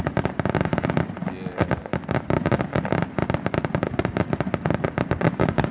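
Fireworks barrage: a fast, dense string of loud bangs, many a second without a break, from a volley of aerial shells bursting together.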